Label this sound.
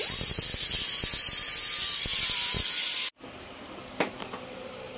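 hammer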